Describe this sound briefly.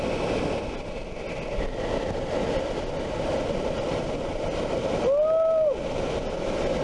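Waterfall pouring and splashing straight onto the camera: a loud, steady rush of falling water.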